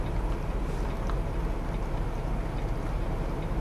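Semi-truck diesel engine idling, heard inside the cab as a steady low rumble.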